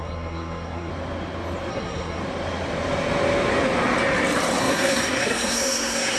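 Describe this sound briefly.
ICE high-speed train passing on curved track.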